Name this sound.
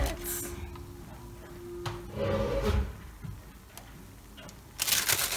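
baking dish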